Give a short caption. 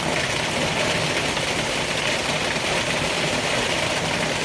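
Heavy hail pelting a shingle roof and pavement.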